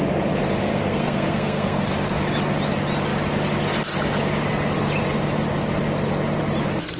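Steady engine drone, even and unchanging, that cuts off about seven seconds in, with a few faint chirps and a single sharp click about four seconds in.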